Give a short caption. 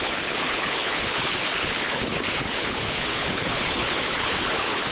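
Small ocean waves washing in over a rocky shoreline, with wind buffeting the microphone: a steady, unbroken rush.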